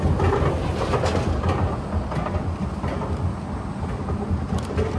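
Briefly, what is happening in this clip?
Plastic masking sheeting crinkling and rustling as it is pulled and handled over a car body, in many irregular crackles over a steady low rumble.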